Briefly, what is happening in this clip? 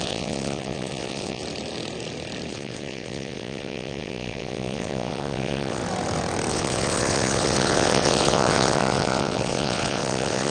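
A pack of racing go-kart engines.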